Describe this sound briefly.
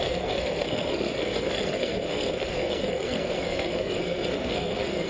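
Steam locomotive 33-037 running along the line, heard from close beside its wheels and rods: a loud, steady running noise with rushing air, with no clear exhaust beat.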